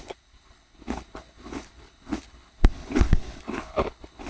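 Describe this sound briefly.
A person chewing a crunchy Oreo sandwich cookie, in many small crunches.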